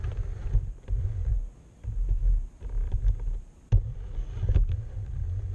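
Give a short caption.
Battery-powered RC car driving over lawn grass, heard from a camera mounted on its body.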